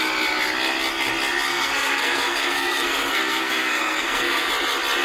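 Electric-converted reel lawnmower running at part throttle: a 36V scooter motor driving the cutting reel through a chain, giving a steady whine with the whir of the spinning reel.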